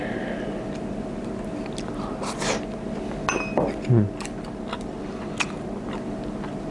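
Light clicks of chopsticks against ceramic bowls as food is picked up, over a steady machine hum in the room. A short, falling hummed "mm" from the eater about halfway through.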